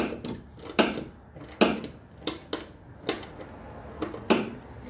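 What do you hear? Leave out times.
Metal hand tools clicking and clinking against car suspension hardware during front strut work.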